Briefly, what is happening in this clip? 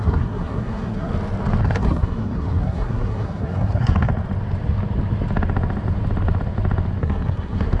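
Wind noise on a bike-mounted GoPro's microphone while cycling, over the steady low rumble of bicycle and trailer tyres rolling on a paved path. A few sharp clicks or knocks.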